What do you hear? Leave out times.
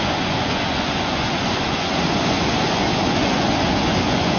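Surf breaking on a sandy beach.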